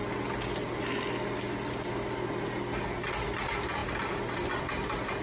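Bacon frying in a pan of hot grease, sizzling steadily, with a run of sharp crackles and clicks from about two and a half seconds in as a strip is lifted out with tongs.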